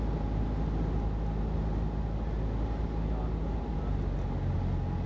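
Cessna 172's piston engine and propeller droning steadily in cruise, heard from inside the cabin, the low hum shifting slightly near the end.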